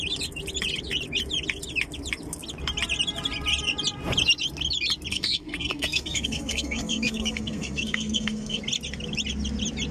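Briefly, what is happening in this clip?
A brood of Aseel chicks peeping continuously in high-pitched, overlapping chirps.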